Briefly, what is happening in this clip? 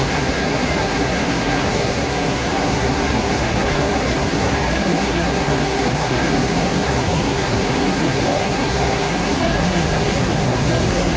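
Potato washing machinery running: a washing elevator and brush washer under water sprays make a steady mechanical rumble mixed with rushing water.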